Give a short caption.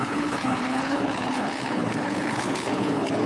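Engines of several autocross race cars revving up and down together as they drive the dirt track, their pitch rising and falling continually.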